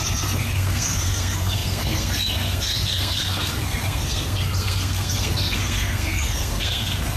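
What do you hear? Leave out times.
Several small birds chirping and calling over one another, with a few short falling whistles.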